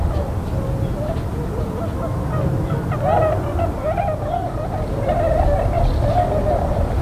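A flock of swans calling: many overlapping honking calls, growing busier about halfway through.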